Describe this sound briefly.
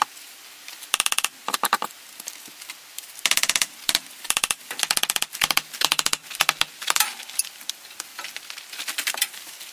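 Sharp clicks and knocks from hand-tool work on a timber-framed wall, coming in irregular quick clusters.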